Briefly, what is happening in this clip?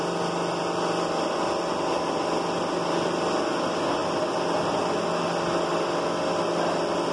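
Electric lifting jacks of a railway coach lifting system running steadily while holding or raising the coach body above its bogie: a continuous mechanical drone with a steady hum.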